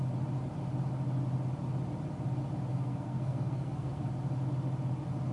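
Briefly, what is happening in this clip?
Car cruising at steady highway speed, heard from inside the cabin: an even low drone of engine and road noise that holds steady throughout.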